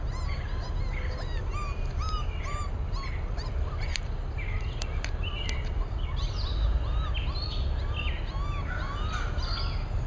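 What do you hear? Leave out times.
Many short, high chirping and squeaking animal calls come scattered and overlapping throughout, over a steady low rumble.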